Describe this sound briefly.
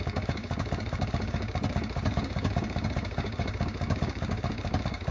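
Harley-Davidson Shovelhead air-cooled V-twin idling steadily with an uneven, loping beat.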